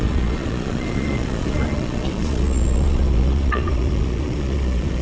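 Heavy truck engine running with a steady low rumble that swells as a truck passes, then two sharp metal knocks about a second and a half apart near the end: hammer blows on the dump truck's broken axle.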